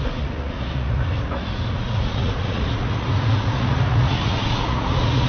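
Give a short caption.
A motor vehicle's engine running close by.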